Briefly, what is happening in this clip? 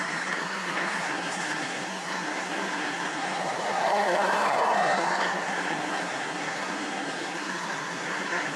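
Pickup truck engine idling steadily, heard from inside the cab.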